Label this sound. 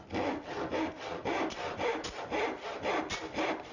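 handsaw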